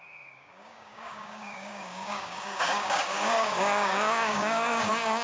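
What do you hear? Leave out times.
Small front-wheel-drive rally hatchbacks, among them a Citroën Saxo and a Peugeot 106, passing one after another at full throttle, engines revving high and wavering up and down through gear changes and lifts. Five short passes, each cut off abruptly into the next.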